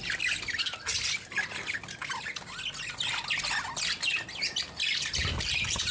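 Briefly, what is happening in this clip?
A flock of budgerigars chattering and squawking without pause.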